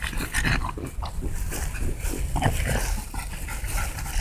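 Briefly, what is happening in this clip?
French bulldog making short, repeated breathing and snuffling noises as it rolls on its back in the grass and gets back up.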